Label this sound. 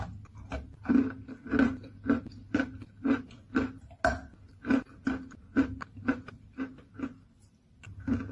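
chalk chewing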